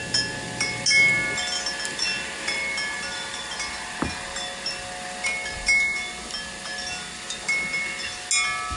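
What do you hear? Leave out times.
Chimes ringing.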